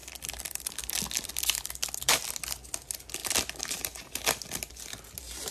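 Crinkling and tearing of a Topps Chrome baseball card pack wrapper being torn open by hand: a dense, irregular run of crackles, loudest a little past two seconds in.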